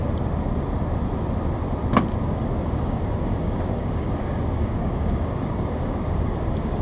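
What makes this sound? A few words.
tow hook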